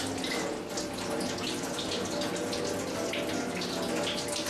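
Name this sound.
water tap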